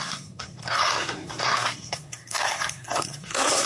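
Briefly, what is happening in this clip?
Child's bike with plastic training wheels rolling over gritty asphalt.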